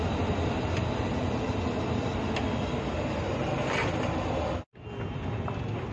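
Samosas deep-frying in a kadai of hot oil: a steady, loud sizzle, with a few light clinks of the metal slotted ladle and a brief louder clatter. The sizzle cuts off abruptly about four and a half seconds in, leaving quieter background noise.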